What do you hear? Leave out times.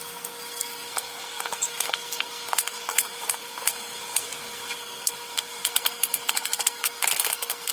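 Chef's knife chopping onion on a cutting board: quick runs of sharp taps with pauses between, over a faint steady hum.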